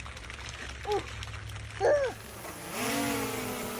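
Small quadcopter drone hovering close by: a steady buzzing hum of several pitches that sets in about three-quarters of the way through. Before it come two short high voice sounds.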